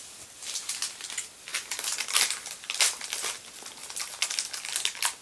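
Thin plastic packaging bag crinkling in quick, irregular crackles as a small toy part is worked out of it.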